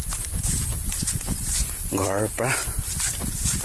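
Steady low rumble of wind on a phone microphone, with light footsteps in grass. A short voice of two quick syllables comes about two seconds in.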